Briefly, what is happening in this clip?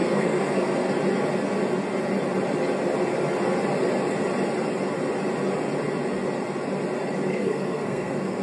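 Loud, steady rushing noise like strong wind, continuous and unbroken, presented as hurricane winds.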